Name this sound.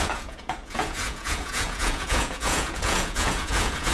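box grater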